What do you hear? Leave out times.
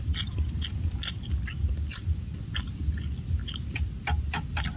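A person eating kuy teav (Khmer rice noodle soup) up close: wet chewing and slurping of noodles, heard as many short smacks and clicks in an irregular run.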